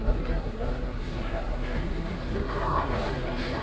基隆火車站, Keelung City - Walking in the station
Go outside the station